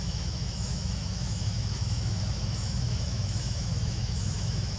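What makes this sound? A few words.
insects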